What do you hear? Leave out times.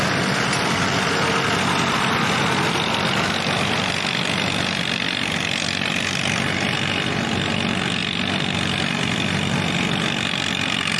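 A Farmall M tractor's four-cylinder engine runs hard under load with a steady pitched drone.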